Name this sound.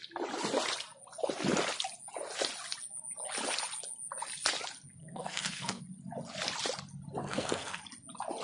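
footsteps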